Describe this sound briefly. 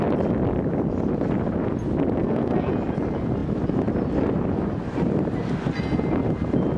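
A marching band and its front-ensemble percussion playing on the field, largely covered by wind buffeting the microphone.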